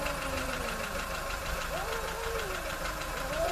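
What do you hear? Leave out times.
A cat yowling in three long drawn-out calls: the first slides down in pitch.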